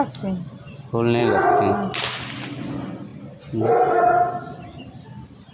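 A dog calling twice, each call drawn out for about a second: once about a second in and again about four seconds in.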